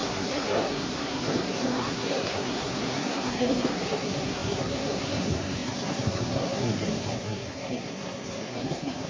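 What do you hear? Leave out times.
Floodwater rushing in a continuous torrent through a street, with a crowd of onlookers talking over it.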